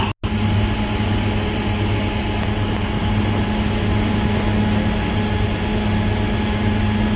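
Steady electric hum and fan whir of running equipment. There is a short click near the start and a brief drop-out in the sound just under half a second in.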